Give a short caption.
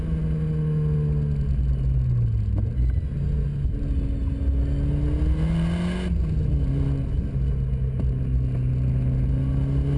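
Ford Escort RS Cosworth's turbocharged four-cylinder engine under hard load, its revs climbing and falling through the gears.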